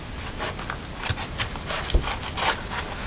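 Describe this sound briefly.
Handling noise from unpacking: scattered light clicks and rustles as cables and small plastic parts of a microphone kit are moved about in a foam-lined cardboard box.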